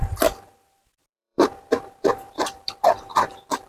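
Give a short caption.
Close-up chewing and crunching of chicken feet.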